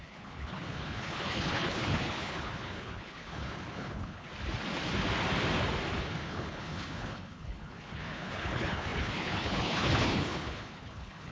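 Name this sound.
ocean waves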